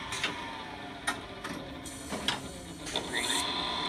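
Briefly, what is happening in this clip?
Automatic pants-cutting table running its cycle: the electric motor of its round-knife fabric cutter runs with a steady whine that drops in pitch a few times, with sharp clicks and clunks of the machine's moving parts now and then.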